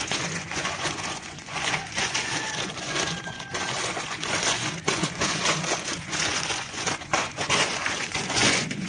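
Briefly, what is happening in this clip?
Plastic courier mailer bag crinkling and crackling as hands work it and tear it open.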